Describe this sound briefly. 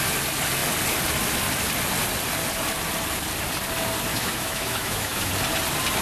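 Water pouring from a tipped terracotta pot into the basins of a terracotta fountain: a steady splashing.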